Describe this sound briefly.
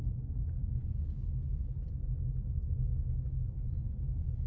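Car driving slowly, a steady low rumble of engine and tyres.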